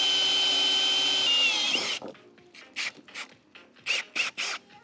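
Cordless drill running a hole saw through a pressure-treated wooden board, a steady whine that sags in pitch and stops about two seconds in. Then a few short knocks and clicks follow.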